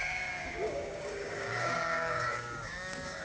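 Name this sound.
goat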